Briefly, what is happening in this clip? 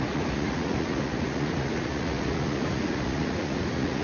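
Steady, loud rushing of river water pouring over a small concrete weir and through rapids, close by.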